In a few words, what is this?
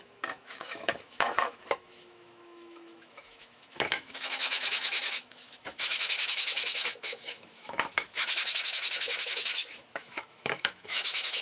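table saw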